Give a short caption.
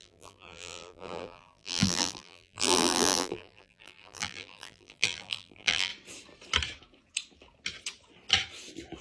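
Close-miked eating of thick fried noodles: wet chewing and lip-smacking clicks all through.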